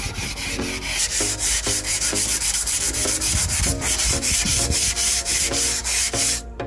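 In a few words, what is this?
hand sanding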